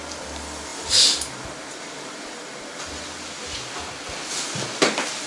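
Haircutting scissors snipping through hair: a few separate short, crisp cuts spaced out over several seconds, over quiet room tone.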